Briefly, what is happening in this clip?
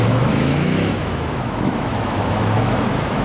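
Busy street traffic: cars, buses and trucks passing in a steady wash of engine and tyre noise.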